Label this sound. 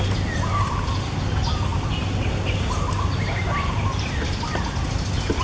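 animal calls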